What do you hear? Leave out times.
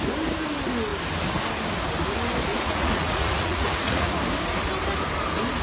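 Torrential rain driven by storm-force wind in a severe thunderstorm: a loud, steady rush of water and wind.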